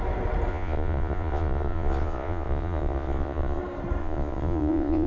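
Electric fat-tire e-bike climbing a hill under motor power: a steady whine from the rear hub motor under load, slowly dropping in pitch and getting louder near the end as the bike slows, over wind and tyre rumble on the microphone.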